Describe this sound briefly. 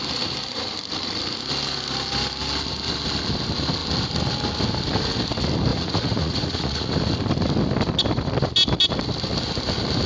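Motorcycle running along a road while riding, with wind rushing over the microphone.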